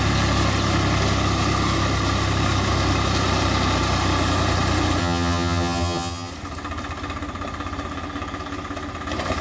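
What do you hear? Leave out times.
Swaraj 744 FE tractor's three-cylinder diesel engine running steadily under load as it drives a rear rotavator through a flooded paddy field, puddling the mud.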